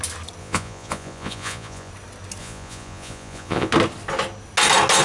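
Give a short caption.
Metal saucepan and plate handled on a gas stove: a few light taps and clicks.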